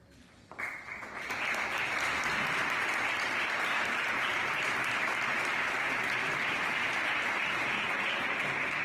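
A congregation applauding. The applause starts about half a second in, swells quickly to a steady, loud clapping, and fades away at the very end.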